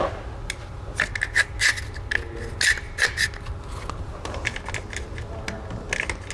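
One-handed speed clamps (ratcheting bar clamps) being squeezed onto a drive shaft flange, giving a string of sharp ratchet clicks. The loudest cluster comes about one and a half to three and a half seconds in, with fainter clicks after.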